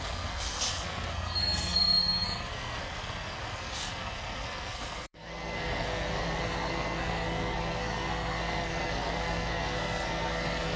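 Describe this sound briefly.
Heavy truck engine running.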